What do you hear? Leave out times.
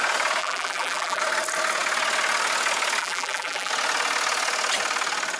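Massey Ferguson 2220 tractor's diesel engine running steadily under load while it drives a rear-mounted mower through grass, the sound swelling and easing a few times.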